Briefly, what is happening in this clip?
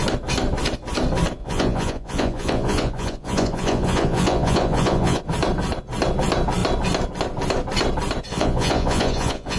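Mechanical power hammer rapidly and steadily pounding a red-hot blank of truck leaf-spring steel on the anvil, forging it into a cleaver blade. The blows come in an even, fast rhythm over the machine's low running rumble.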